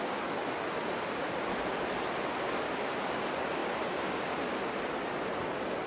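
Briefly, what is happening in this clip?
Steady rush of a shallow river flowing over gravel bars.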